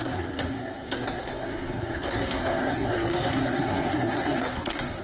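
Open-plan office background noise: a steady murmur with irregular sharp clicks.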